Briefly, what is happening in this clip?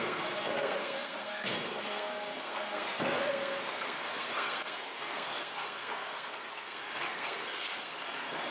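A 2-ton hydraulic close-die forging hammer striking hot metal in the die: sharp, loud blows at irregular intervals, often in quick pairs, each leaving a short metallic ring. A steady hiss of shop noise runs underneath.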